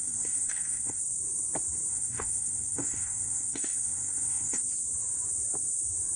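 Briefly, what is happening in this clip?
A steady, high-pitched insect chorus drones without a break, with irregular sharp clicks or taps scattered through it.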